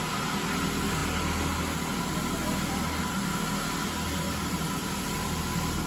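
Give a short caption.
Advance SC750 walk-behind floor scrubber running as it scrubs: a steady motor drone with a thin, even whine over it and a low hum that wavers slightly.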